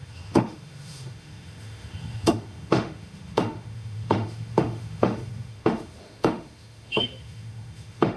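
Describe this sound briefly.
A heavy Chinese cleaver chopping raw chicken into small pieces on a wooden log block: about a dozen sharp chops at uneven intervals, some in quick pairs.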